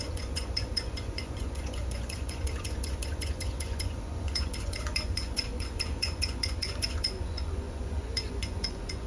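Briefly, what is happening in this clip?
Metal ladle scraping and clinking against a small metal bowl and a metal pot of broth, in irregular taps and scrapes.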